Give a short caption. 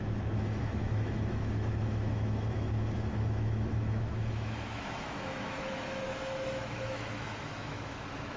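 Outdoor road traffic noise.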